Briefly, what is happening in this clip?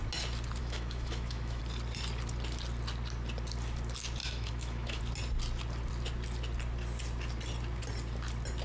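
Metal forks clicking and scraping on plates in irregular short clinks, mixed with close-miked chewing, over a steady low hum.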